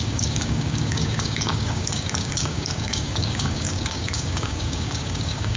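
Tabby kitten lapping milk and chewing milk-soaked food from a plate: a faint, quick run of small wet clicks.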